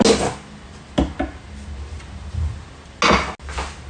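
A few sharp knocks and clinks of glass kitchen bowls and a silicone spatula being handled and set down on a counter, the loudest just after the start and about three seconds in.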